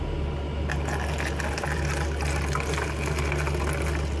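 Used isopropyl alcohol poured from a glass jar onto paint filter paper in a plastic funnel. A light tap comes about a second in, then a soft, steady pouring and trickling over a low hum.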